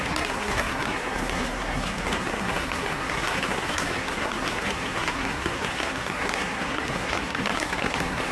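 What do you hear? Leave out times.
Steady rain falling on wet city paving and street surfaces, an even hiss dotted with many small, sharp drop ticks.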